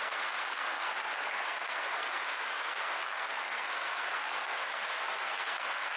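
Large audience applauding, a dense steady clapping that holds at one level throughout.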